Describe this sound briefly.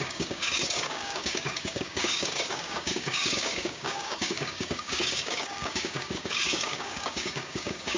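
Automatic mothball counting and bagging machine running: a constant, irregular clatter and clinking of hard mothballs rattling through the feeder and counting chutes, over the steady mechanical running noise of the machine.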